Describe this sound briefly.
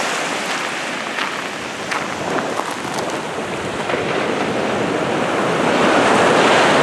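Small sea waves breaking and washing up a fine shingle beach.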